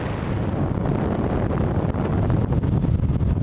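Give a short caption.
Wind rushing over the onboard camera microphone of a brushless FunJet foam RC plane in flight, a steady rumbling noise.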